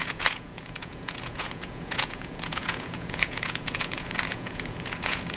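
A Rubik's Cube's plastic layers being turned by hand in quick succession, giving irregular clicks and rattles as the faces snap round. The same short move sequence is being repeated over and over to bring the last corner into place.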